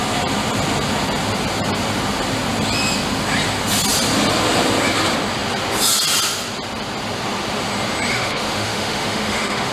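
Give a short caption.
Steady hum of shop machinery, broken by three short bursts of hissing air while the Fanuc LR Mate 200iD six-axis robot arm moves in the machine's automation cell.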